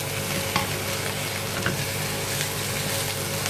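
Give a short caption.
Raw beef mince and softened onion sizzling steadily in a hot frying pan as the mince is dropped in and broken up by hand and spatula, with a few faint taps.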